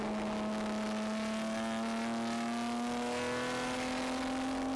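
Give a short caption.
Race car engine heard from inside its stripped, roll-caged cabin, running hard at high revs under load on track.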